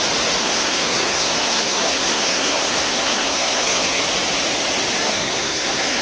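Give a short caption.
Waterfall.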